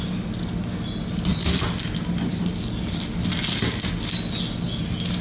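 Kitchen knife slicing through a bunch of garlic chives on a thick wooden chopping block: a few crisp cuts with light knocks on the board, about every two seconds.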